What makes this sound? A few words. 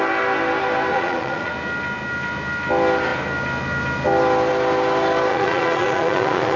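train horn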